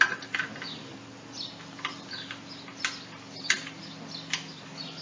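Birds chirping in short falling calls, with about seven sharp, irregularly spaced clicks from a hand tool working the motorcycle's seat fastening, over a faint steady hum.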